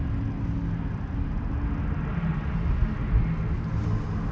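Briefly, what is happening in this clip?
Race car's engine idling steadily, heard from inside the stripped cabin of the stationary car.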